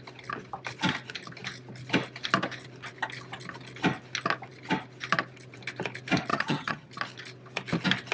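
Hand ratchet tightening an alternator mounting bolt: irregular metallic clicks and clinks of the ratchet and tool against the bracket, a few each second.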